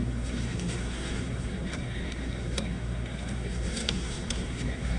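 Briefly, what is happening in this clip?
Cardstock playing cards being slid and flipped over on a tabletop, a faint papery rustle with a few sharp ticks, over a steady low hum.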